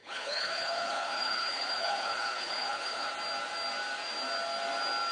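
Dibea F20 MAX cordless stick vacuum cleaner switched on: its motor spins up with a quickly rising whine about a third of half a second in, then runs steadily with a high whine and airflow noise while its brush head is worked over carpet.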